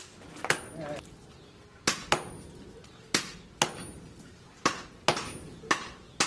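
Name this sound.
forging hammer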